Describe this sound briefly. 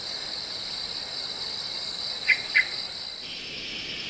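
A faint chorus of insects, buzzing and pulsing in steady high tones.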